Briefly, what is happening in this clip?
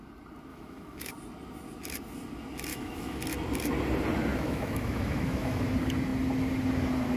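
A train approaching and growing steadily louder.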